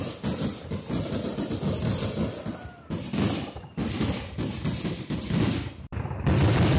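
Fireworks going off in rapid, overlapping bangs and crackles. After a brief lull near the end, they merge into a dense, unbroken barrage.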